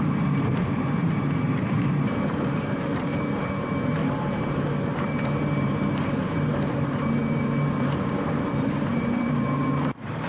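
RepRap 3D printers running: stepper motors humming and whirring, their pitch shifting from moment to moment as the axes move, over a steady high whine. The sound drops out briefly near the end.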